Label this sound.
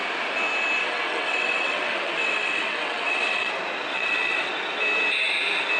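reversing beeper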